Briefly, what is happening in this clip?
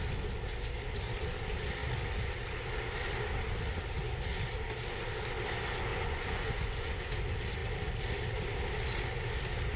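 Wind rushing over the microphone of a camera riding on a moving road bicycle: a steady low rumble mixed with tyre noise on tarmac.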